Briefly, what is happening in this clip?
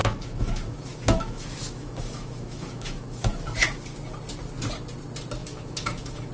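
Tupperware side-cutting can opener worked round the rim of a tin can by hand.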